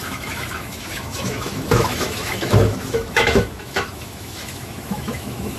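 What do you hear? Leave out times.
Strips of young papaya being washed by hand in a bowl of water: water sloshing and splashing.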